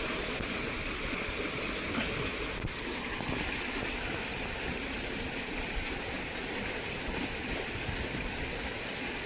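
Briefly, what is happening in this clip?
Steady rushing noise, like flowing water.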